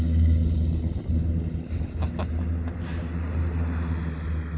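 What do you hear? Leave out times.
Single-engine propeller bush plane, its engine running with a steady low drone that slowly fades as the plane moves away.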